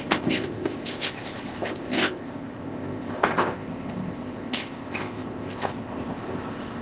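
Scattered clunks and clicks, about seven over several seconds, as a 1997 Honda Civic is lowered off a jack onto its newly fitted coilovers, over a steady low hum.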